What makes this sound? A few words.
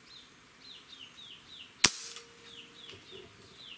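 air rifle trigger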